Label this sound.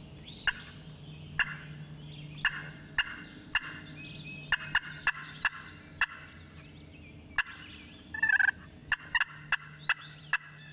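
turkey call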